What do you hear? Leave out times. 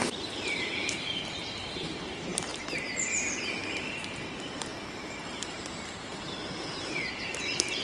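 Woodland birds singing.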